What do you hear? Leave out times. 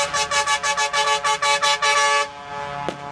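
Bus horns honking in a parade.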